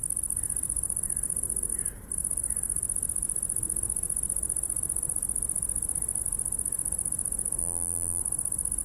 Berlin Buch, Lietzengraben - cricket and high voltage
Berlin Buch, Lietzengraben ditch, summer night, warm and humid, electric crackling from high voltage line and a cricket nearby. Autobahn noise from afar.
(Sony PCM D50, Primo EM172)
Deutschland, 14 August, ~21:00